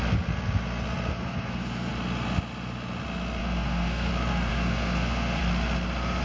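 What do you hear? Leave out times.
Fiat 766 tractor's diesel engine running steadily, driving a rear-mounted Agram rotary slasher cutting grass and brush.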